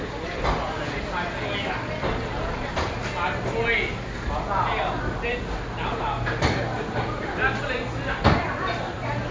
石牌自強市場, Taipei City - Traditional markets
Beitou District, Taipei City, Taiwan, 3 November 2012, 10:19